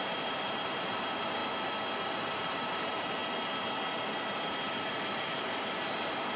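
Loud, steady engine drone: an even rushing noise with a few steady high whining tones over it.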